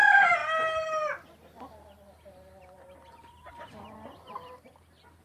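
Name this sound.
chicken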